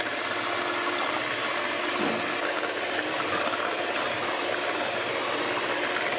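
Electric hand mixer running steadily, its twin beaters whisking cake batter in a plastic bowl.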